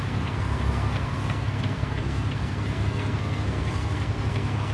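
Steady low drone of a vehicle's engine and tyres on a wet road, heard from inside the cab, with a faint regular ticking about three times a second.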